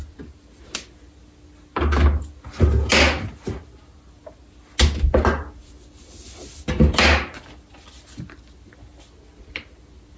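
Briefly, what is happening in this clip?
Irregular knocks and thunks, about eight louder ones spread through, as tools and objects are picked up, handled and set down on a work surface during clay hand-building.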